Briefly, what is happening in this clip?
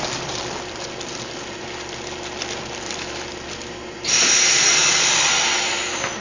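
A load of sausages sliding out of a plastic-lined crate onto a stainless steel table, with the bag rustling.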